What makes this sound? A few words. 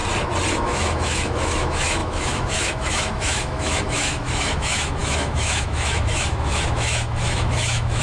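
wood rasp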